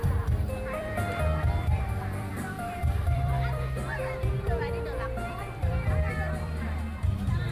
Beitou - Public activities singing performances